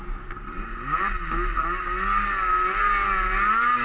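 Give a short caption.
Snowmobile engine revving hard under throttle.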